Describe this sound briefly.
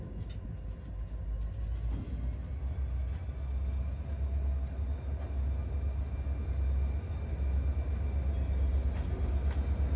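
CSX diesel locomotive running on a yard switching job, with a steady low rumble.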